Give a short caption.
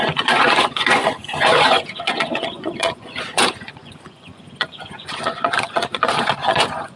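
Dry bamboo leaves and twigs rustling and crackling as someone moves through and works a bamboo clump.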